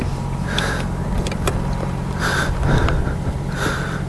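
A motorcycle engine idling steadily, with a few light clicks and knocks over it.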